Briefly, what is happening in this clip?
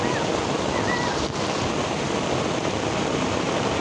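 Heavy rain falling steadily on pavement and roofs: a dense, even hiss that does not let up.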